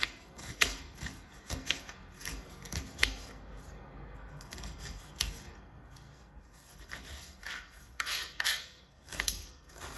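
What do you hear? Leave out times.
Kitchen knife chopping a red onion on a cutting board: a run of quick, uneven taps that comes in bursts with short pauses between them.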